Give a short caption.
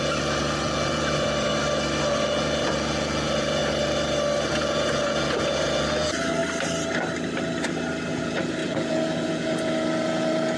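Tractor diesel engine running steadily while driving a tractor-mounted hydraulic backhoe that digs earth and dumps it into a trailer.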